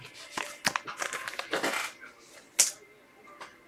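Trading cards being put into plastic card cases: soft rustling and small plastic clicks, with one sharper click just before three seconds in.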